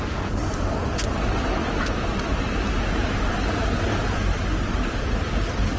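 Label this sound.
engine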